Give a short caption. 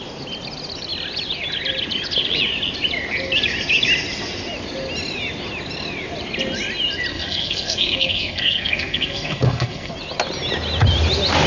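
Small birds chirping and twittering over a quiet background.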